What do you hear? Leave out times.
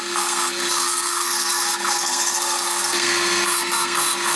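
A file rasping against a spinning oak handle on a running Sieg C3 mini metal lathe, a scratchy wood-filing noise over the lathe's steady hum.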